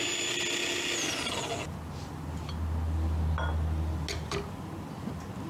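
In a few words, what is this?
coffee grinder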